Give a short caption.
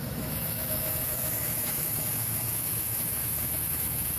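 Pickup truck dashboard chime beeping repeatedly.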